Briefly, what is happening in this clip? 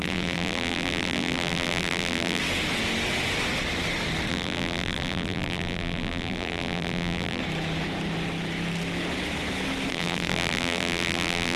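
Race car engine heard from a hood-mounted onboard camera, running hard and loud, its note rising and falling again and again as the car accelerates down the straights and eases off through the turns of a short oval.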